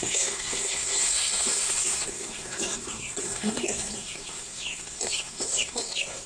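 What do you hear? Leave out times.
Dried fish sizzling in hot oil in a steel wok, with the metal spatula clicking and scraping against the pan as it is stirred.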